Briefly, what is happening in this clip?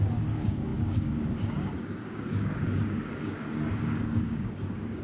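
Light single-engine airplane's piston engine running steadily as the plane lifts off and climbs away, a continuous drone.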